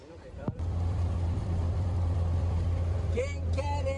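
Steady low engine and road drone of a Lada Niva, heard from inside the cabin while driving. It starts suddenly about half a second in, just after a short click, and a voice comes in near the end.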